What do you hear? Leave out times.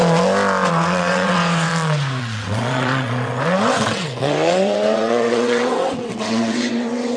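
Rally cars at speed, one after another, their engines revving up and dropping back again and again through quick gear changes.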